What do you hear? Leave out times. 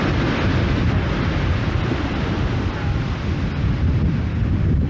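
Sea waves breaking and washing on the shore.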